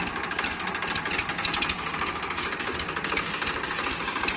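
Massey Ferguson 1035 DI tractor's three-cylinder diesel engine running steadily at low revs with a rapid, even clatter as the tractor is driven slowly and turned.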